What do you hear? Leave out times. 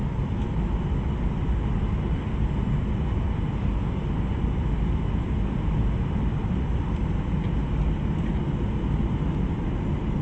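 Inside the cabin of a Boeing 737-900ER landing, a steady rush of CFM56-7B engine and airflow noise.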